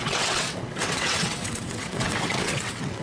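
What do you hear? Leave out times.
Aluminum foil crinkling in a series of short, irregular rustles as it is folded and pressed over the edges of a board.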